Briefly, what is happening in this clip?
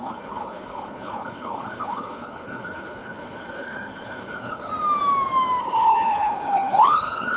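Emergency vehicle siren heard over steady road noise.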